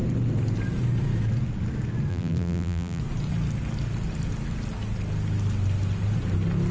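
Tofu frying in hot oil in a non-stick pan, a steady sizzle and crackle, while a slotted plastic spatula moves the pieces. Under it runs a low, steady hum.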